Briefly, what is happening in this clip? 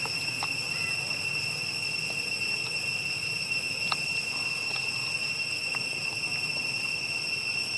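Insects droning in a steady high-pitched chorus that holds one unchanging pitch throughout, with a few faint ticks.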